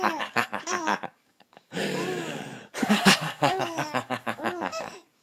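Baby laughing in long runs of quick, rhythmic laughs, with a short break about one and a half seconds in and a brief burst near the end.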